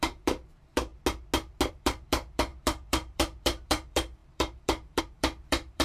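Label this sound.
hammer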